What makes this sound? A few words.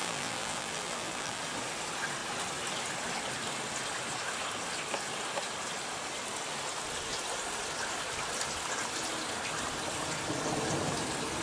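rain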